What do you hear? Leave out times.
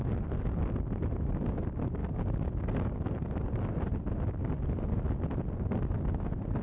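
Wind buffeting the microphone over the steady running of a Yamaha V-Star 1100 V-twin motorcycle cruising at an even speed across an open steel-grate bridge deck.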